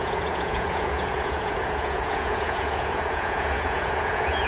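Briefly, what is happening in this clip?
Steady rumble of a distant approaching passenger train hauled by an EP07 electric locomotive, growing slowly louder, with scattered short bird chirps over it.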